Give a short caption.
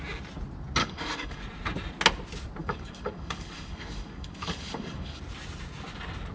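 Scattered light clicks and knocks of hoses and fittings being handled and pushed into place under the car.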